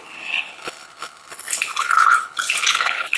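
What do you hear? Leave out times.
Kitchen countertop handling: a plastic tumbler and cartons are knocked and set down in a string of clatters. Liquid is poured from a carton into the plastic tumbler.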